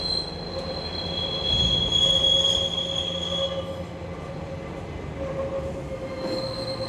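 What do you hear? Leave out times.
Two-car Pacer railbus moving along the track with its wheels squealing on the rails.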